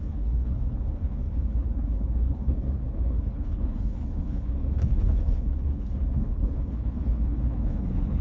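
Car cabin noise while driving: a steady low rumble of road and engine noise heard from inside the car, with a few faint ticks midway.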